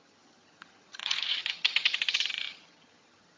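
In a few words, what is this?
cat scratching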